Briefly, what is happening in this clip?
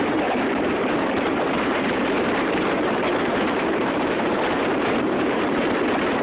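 Moving car at night, heard on a phone microphone: a quieter steady hum.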